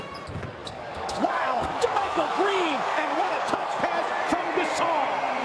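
Live basketball game sound on a hardwood court: the ball dribbled in sharp bounces and sneakers squeaking, over a continuous arena crowd. The crowd gets louder about a second in.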